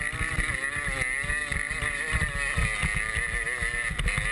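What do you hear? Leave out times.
Motocross bike engine running hard from an onboard camera, its revs rising and falling as the rider works the throttle, with wind buffeting the microphone.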